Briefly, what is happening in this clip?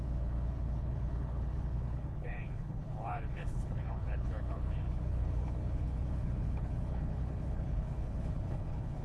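Steady low drone of a semi truck cruising on the highway, heard from inside the cab: diesel engine and tyre noise running without a break.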